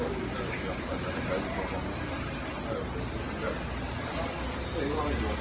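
Indistinct talking in a crowded press scrum, voices blurred together over a steady low background rumble.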